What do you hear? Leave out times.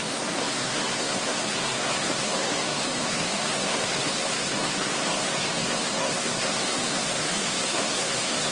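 Water pouring over a stepped stone weir on the River Wye, a loud steady rush of white water.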